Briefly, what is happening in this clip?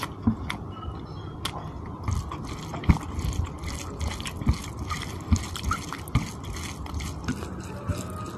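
Close-miked eating: wet, sticky smacking and chewing with many short mouth clicks, and fingers squishing rice into chicken curry gravy.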